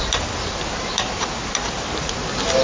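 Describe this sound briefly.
Small metal clicks and taps as a clutch bracket and its bolt are handled and fitted by hand against a motorcycle engine casing. The clicks are faint and scattered.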